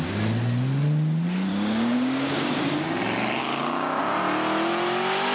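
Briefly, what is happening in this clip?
Aston Martin and Bentley sports car engines pulling away hard along a street.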